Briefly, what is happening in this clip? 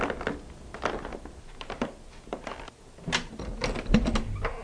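A run of light clicks and taps.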